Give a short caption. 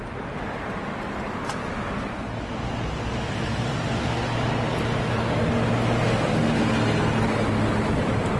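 Road traffic noise with a low engine hum, growing steadily louder for most of the time as a vehicle comes closer.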